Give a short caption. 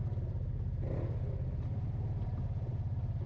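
Side-by-side UTV engine running steadily along a dirt trail, heard from on board. There are scattered knocks and rattles from bumps.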